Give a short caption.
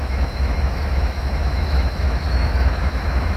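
Low, steady rumble of distant diesel locomotives running light, slowly growing louder as they approach.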